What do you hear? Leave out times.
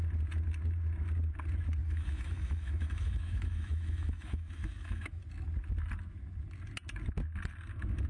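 Steady low rumble of wind buffeting and road vibration, picked up by a GoPro Hero 2 in its housing on a moving bicycle's seat post.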